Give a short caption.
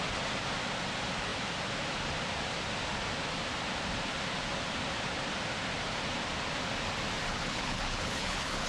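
Brandywine Falls, a waterfall spilling over a rock ledge, giving a steady, even rush of falling water.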